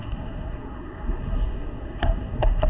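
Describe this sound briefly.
Outdoor ambience with wind rumbling on the microphone.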